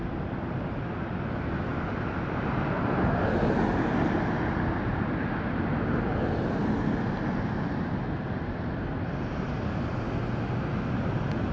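Steady city street traffic noise that swells and eases a little as vehicles pass.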